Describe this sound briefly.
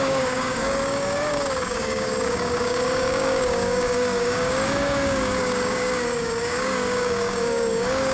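Quadcopter's electric motors and propellers whining, picked up close by the camera mounted on the frame. The pitch wavers up and down as the craft flies.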